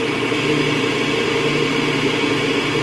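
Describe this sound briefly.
Steady hum of running machinery in a chiller plant room, with several steady tones.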